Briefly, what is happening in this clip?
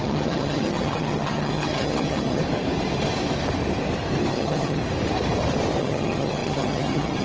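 Mixed freight cars of a passing freight train rolling by at track speed: steel wheels rumbling and rattling over the rails.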